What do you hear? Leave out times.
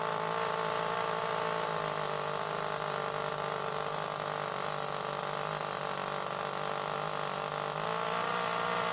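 Small two-cylinder gas engine of a 1/8-scale RC car running steadily on a dyno, driving the wheels against the rollers.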